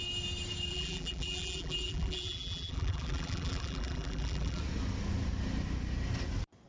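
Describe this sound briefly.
Auto-rickshaw engine running in city traffic, heard from inside the open cabin as a steady low rumble.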